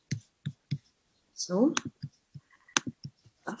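A handful of short, sharp clicks, irregularly spaced, around a hesitant spoken "So… um".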